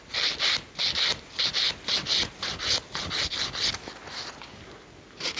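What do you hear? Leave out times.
Hand nail file rasping back and forth over a set acrylic nail extension to shape it.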